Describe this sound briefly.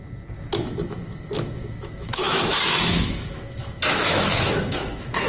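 Pneumatic impact wrench run in short bursts on a race car's wheel.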